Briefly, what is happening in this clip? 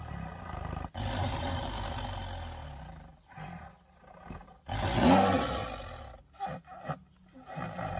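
Tiger roaring again and again.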